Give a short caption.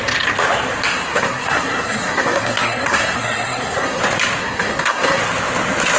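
Skateboard wheels rolling over concrete pavement, with scattered sharp clacks of boards hitting the ground.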